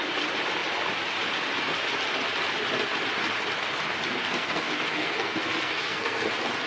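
OO gauge model train, an A4 locomotive hauling Mk1 coaches, running past on the track: a steady fine rattle of wheels on rails that begins to tail off at the very end as the train passes.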